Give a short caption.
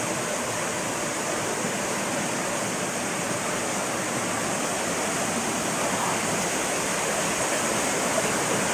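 Rushing water of a jungle stream and waterfall, a steady roar that grows steadily louder.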